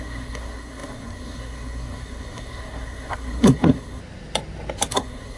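Hand tools clicking and knocking on the engine cover's 10 mm bolt, a socket extension and ratchet. A quiet stretch, then two sharp knocks a little past halfway, followed by a few lighter clicks.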